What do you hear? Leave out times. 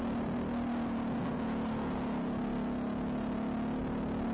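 Briggs & Stratton LO206 single-cylinder four-stroke kart engine running hard at racing speed, with wind rush on the helmet-mounted microphone.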